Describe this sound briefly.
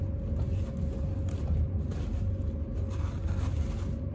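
Parcel packing: bubble wrap and plastic film crinkling and rustling as a box is wrapped, with occasional sharp clicks and knocks, over a steady low room hum.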